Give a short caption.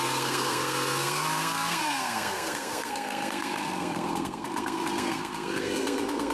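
Chainsaw cutting up the branches of a felled tree. It runs at high revs for most of the time and drops toward idle and revs back up a few times.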